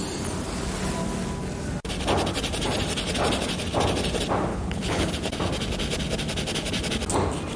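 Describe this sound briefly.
Workshop sounds: handling knocks and a pencil rubbing on paper.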